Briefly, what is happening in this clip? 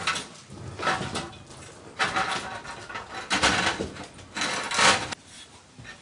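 Stone and old mortar being scraped and knocked loose from a rubble stone wall, in several noisy rattling stretches.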